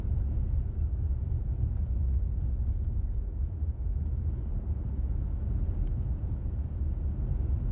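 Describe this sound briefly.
Steady low rumble of a car driving at road speed, tyre and engine noise heard from inside the cabin.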